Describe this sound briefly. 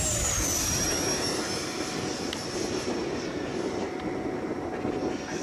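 Electric ducted fan of an E-flite Viper 90 mm RC jet, driven by an 8-cell FMS 1500 kV motor, at high throttle on a low, fast pass.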